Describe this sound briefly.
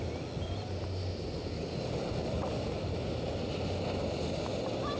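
Surf from a slightly stormy sea washing steadily onto a sandy beach, with wind rumbling on the microphone.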